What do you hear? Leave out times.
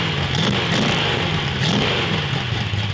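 Cammed 350 small-block Chevy V8 in a 1953 Chevy rat rod.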